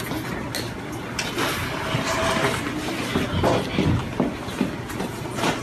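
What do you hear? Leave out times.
Scattered small knocks, clicks and rustles of children putting away classroom materials and moving among tables and chairs, with faint low voices in the room.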